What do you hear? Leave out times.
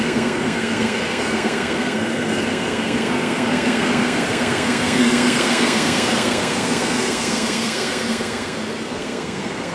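Electric multiple units at a station platform.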